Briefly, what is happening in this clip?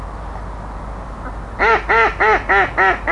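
A duck quacking.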